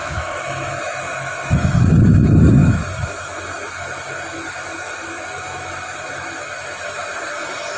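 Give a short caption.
Paratha frying in oil on a hot iron tawa, giving a steady low sizzle.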